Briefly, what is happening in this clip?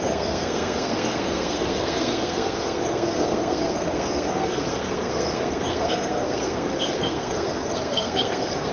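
A steady, evenly pulsing high-pitched insect chirping over a low background hum of outdoor noise.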